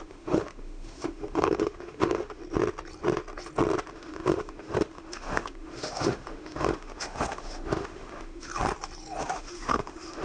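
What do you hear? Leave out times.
Close-miked biting and chewing of hard, crunchy pink crystal sweets.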